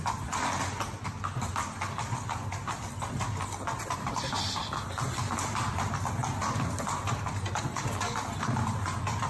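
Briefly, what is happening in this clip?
A horse's hooves clip-clopping steadily as it pulls a carriage, with the metal carriage rattling and rolling along.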